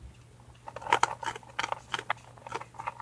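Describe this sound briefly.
Young raccoons chewing dry kibble close up, a string of short, sharp crunches and clicks.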